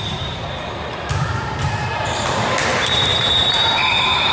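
Indoor volleyball: a few sharp ball hits about two to three seconds in, then a long, high referee's whistle blast from about three seconds in, with a second, lower whistle overlapping near the end, echoing in the gym.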